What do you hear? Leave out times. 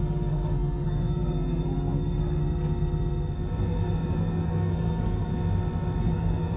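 Airliner jet engines heard from inside the cabin during taxi.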